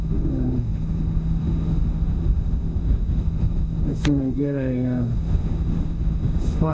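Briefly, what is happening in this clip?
Honda CTX1300 motorcycle cruising at steady highway speed: an even engine drone under loud wind rush on the microphone.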